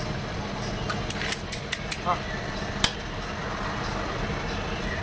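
Several light, sharp metallic clinks between about one and three seconds in, over a steady low background noise.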